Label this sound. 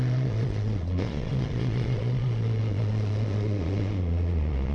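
race car engine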